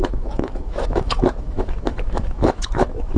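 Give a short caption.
A person chewing and biting crunchy cartilage ("triangle bone") close to the microphone: a dense, steady run of crisp crunches with hardly a pause.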